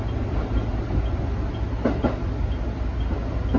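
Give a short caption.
Electric commuter train running along the line, heard from inside the driver's cab. A steady low rumble of motors and wheels is broken by irregular clicks and clacks of the wheels over rail joints.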